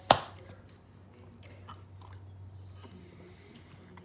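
A person chewing a toffee candy with the mouth, faint wet mouth clicks, after one sharp click about a third of a second in.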